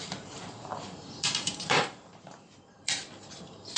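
Two white serving spoons tossing chickpeas and diced boiled potatoes in a large bowl. The spoons knock against the bowl in about five sharp clacks, with a soft rustle of the mixture in between.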